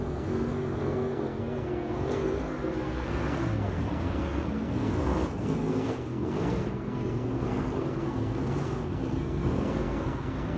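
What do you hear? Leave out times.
Several dirt-track race cars running laps together, their engines rising and falling in pitch as they accelerate and back off around the oval.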